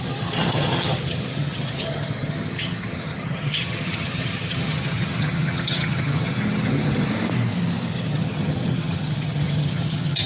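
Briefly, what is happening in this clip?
Battered fritters deep-frying in hot oil in a wok: a steady sizzle with many sharp crackling pops, and now and then a spatula turning the pieces in the pan.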